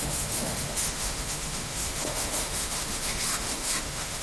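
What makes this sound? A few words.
paintbrush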